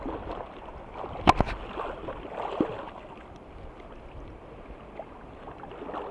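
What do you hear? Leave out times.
Choppy sea water lapping and sloshing close to the microphone.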